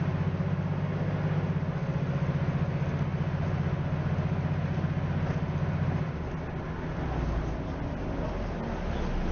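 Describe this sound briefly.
Scania N94UD double-decker bus's diesel engine and drivetrain heard from inside the upper deck while under way, the engine note rising and falling as the bus speeds up and slows.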